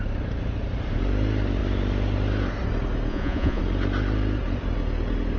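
2004 Kawasaki ZX-10R's inline-four engine pulling away from a standstill, the sound building over the first second and then holding steady with a heavy low rumble.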